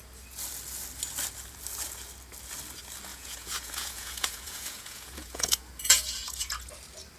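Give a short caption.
Stainless steel bowls clinking and knocking as pointed gourds are cut with a hand blade and dropped into them.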